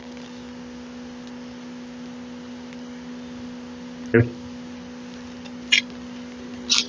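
Handling of a vinyl LP in a plastic outer sleeve: a short thump about four seconds in, then two brief plastic crinkles near the end as the record is turned over, over a faint steady hum.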